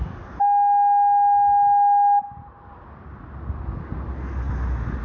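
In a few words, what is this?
foghorn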